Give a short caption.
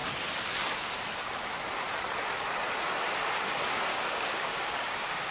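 Small ocean waves breaking and washing up a sandy beach.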